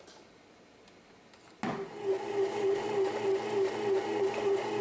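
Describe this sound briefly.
A few short knocks.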